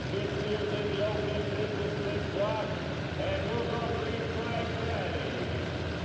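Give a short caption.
Demolition derby cars' engines idling and revving in the lineup, over a murmur of people's voices.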